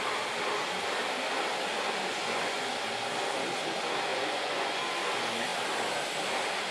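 Steady whirring noise of radio-controlled model construction machinery at work, with the model excavator's hydraulics running as it digs.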